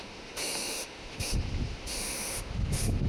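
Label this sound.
spray can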